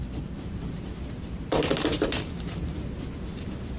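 A quick run of five or six light clicks and taps, a little under halfway through, from the paintbrush and the plastic cap of an acrylic paint bottle as full-strength orange paint is picked up from the cap.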